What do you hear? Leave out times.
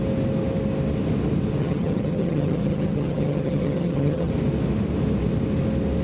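Cabin sound of an Embraer E190's GE CF34-10E turbofan engines running at low thrust as the jet taxis onto the runway: a steady rumble with a held whine.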